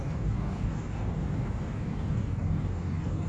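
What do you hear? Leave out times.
Boeing 747-400's four jet engines at takeoff thrust, heard from inside the cabin: a loud, steady low rumble as the airliner accelerates down the runway and lifts off.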